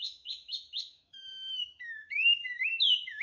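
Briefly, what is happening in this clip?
Caged wambi mini songbird singing loudly.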